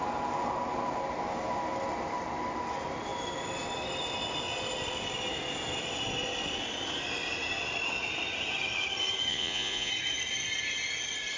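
Passenger coaches of a regional train rolling past as it slows into the station, over a steady rumble. High squealing tones set in about three seconds in and shift in pitch to near the end.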